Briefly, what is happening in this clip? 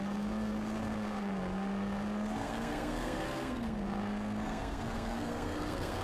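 1975 Ford Escort Mk2's Cosworth BDA twin-cam four-cylinder engine, heard from inside the cabin, driven hard on a gravel rally stage. The revs climb and drop back again and again through gear changes and lifts.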